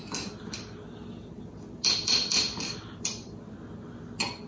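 Metal spikes clinking as they are handled and set down on a stone countertop: scattered sharp metallic clicks, with a quick run of several about two seconds in and a last one near the end.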